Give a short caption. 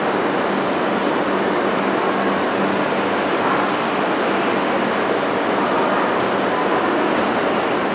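Steady running noise and low hum of an electric express train standing at a station platform, its onboard equipment running, with a few brief high beeps.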